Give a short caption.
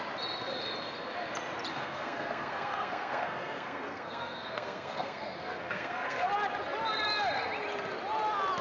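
Basketball game ambience in a large hall: a steady babble of many voices from players and spectators, with a basketball dribbling on the court.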